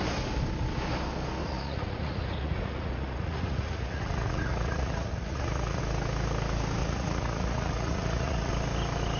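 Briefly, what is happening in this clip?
Go-kart running at speed around a track, its motor note rising slowly in pitch several times as it accelerates out of corners, over a heavy rumble of wind on the onboard camera's microphone.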